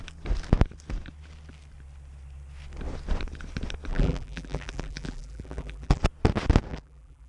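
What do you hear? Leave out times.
Close-up rustling and crunching of dry leaves, twigs and grass as a cat pushes through brush on its paws, picked up by a camera worn on the cat, with scrapes of stems and fur against the camera. It comes in crackling spells with short quieter gaps.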